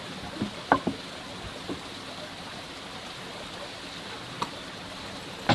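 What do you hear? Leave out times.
Hammer driving nails into wooden boards.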